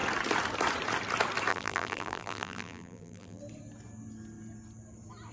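A small crowd applauding, a dense patter of hand claps that fades out about two and a half seconds in.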